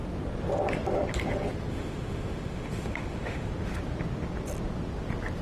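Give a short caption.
A few faint clicks and short handling noises from hands working a hobby radio transmitter and a small analog servo on a desk.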